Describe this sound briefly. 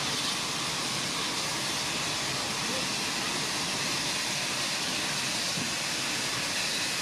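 Steam locomotive letting off steam: a loud, steady hiss that barely changes.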